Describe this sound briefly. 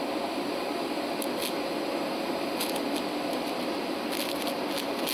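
TIG welding arc from an Eastwood TIG 200 DC welder, brazing silicon bronze filler wire onto a brass radiator tank: a steady hiss.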